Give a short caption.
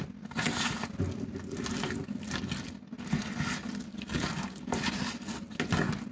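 Water added to a bowl of pakora batter and the stiff batter mixed, with irregular wet squelching and scraping strokes.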